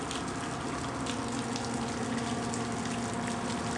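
Storm rainwater running and gushing steadily over the ground, a constant rushing of water.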